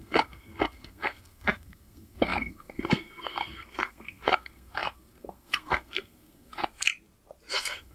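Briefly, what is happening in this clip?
Close-miked chewing with many sharp, crisp crunches, a person biting and chewing raw cucumber and green chilli along with rice and curry.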